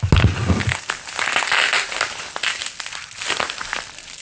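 Bubble wrap crinkling as hands squeeze and pull at a bubble-wrapped package, with scattered crackles, and a dull thump near the start.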